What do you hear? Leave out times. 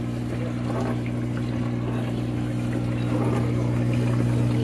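Panasonic SOLOTA mini dishwasher running its wash cycle: the pump motor hums steadily while water sprays and splashes against the dishes and the inside of the glass door.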